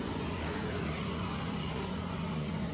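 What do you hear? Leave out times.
Background road traffic.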